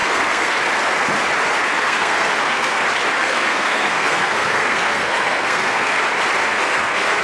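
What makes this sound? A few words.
audience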